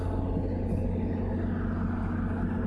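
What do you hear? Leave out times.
MBTA commuter rail train's diesel idling while stopped at the platform: a steady low hum that holds one pitch and level throughout.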